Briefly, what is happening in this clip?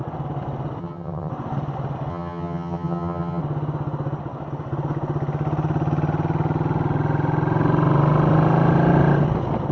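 Suzuki Volty's air-cooled 250 cc single-cylinder engine, heard from the rider's seat.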